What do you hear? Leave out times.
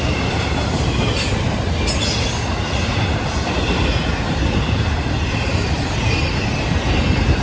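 Florida East Coast Railway intermodal freight cars rolling past at speed: a steady rumble of steel wheels on rail, with a faint high squeal from the wheels.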